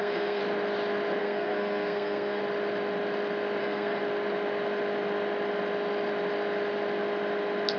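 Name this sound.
electrical hum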